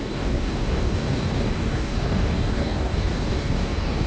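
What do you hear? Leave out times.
Multirotor drone's electric motors and propellers running steadily while it hovers, a constant loud whirring with a thin high whine held at one pitch.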